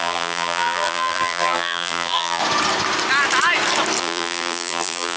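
Distant voices of players and sideline onlookers: scattered shouted calls and chatter, with a few short high-pitched calls in the middle.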